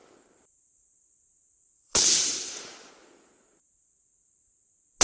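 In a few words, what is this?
rifle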